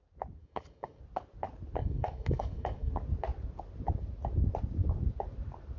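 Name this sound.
horse hooves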